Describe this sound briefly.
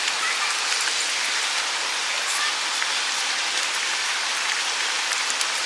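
A cat licking a paste treat from a squeeze tube held at its mouth: close, wet lapping and smacking clicks scattered over a steady hiss.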